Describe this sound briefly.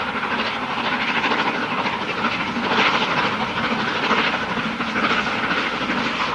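LNER V2 2-6-2 steam locomotive No. 60800 Green Arrow, a three-cylinder engine, working a passenger train, its exhaust beating rapidly and steadily, mixed with the noise of the train running on the track.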